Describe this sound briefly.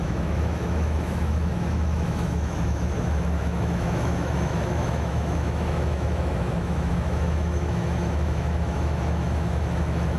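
Komatsu PC5500 mining excavator and the haul truck it is loading running together: a loud, steady, deep engine drone with an even hum, unchanging as the excavator swings and works its bucket.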